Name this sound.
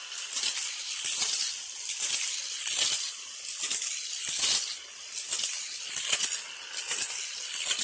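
toy car track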